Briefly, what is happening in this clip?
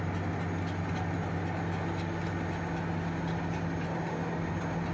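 Heavy diesel engines running hard under load as a D9T bulldozer pushes a loaded lowboy trailer up a grade.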